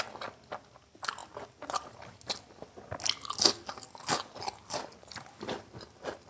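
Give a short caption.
Close-miked eating by hand of mutton curry with rice: steady chewing with many short wet mouth clicks and smacks, and a few louder crunchy bites.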